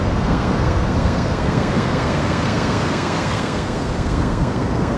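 Ocean surf breaking and rushing in as foaming water around the legs: a steady, loud wash of noise that swells a little about halfway through.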